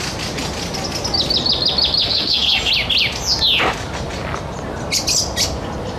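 A songbird in the tree canopy sings one phrase: a rapid series of short downslurred notes that gradually drops in pitch, ending in one long downward slide. A few short, sharp notes follow near the end.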